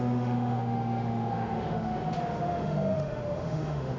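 Detroit Diesel 6V92 two-stroke V6 diesel of a 1991 Orion I bus running, heard inside the passenger cabin. A whine that falls steadily in pitch runs from about a second in to near the end, where the low engine note also drops.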